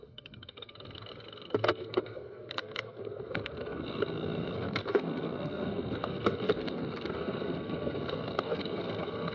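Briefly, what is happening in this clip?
Mountain bike descending a trail.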